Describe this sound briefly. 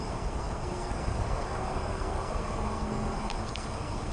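Honey bees buzzing faintly as they forage on eucalyptus blossoms, their hums coming and going at shifting pitches.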